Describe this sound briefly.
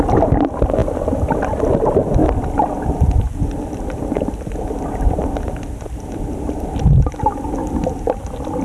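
Muffled underwater sound of water moving against a waterproof camera while snorkeling: an uneven low rumble and swishing, with a faint steady hum underneath.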